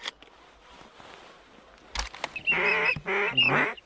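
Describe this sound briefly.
Goose calls.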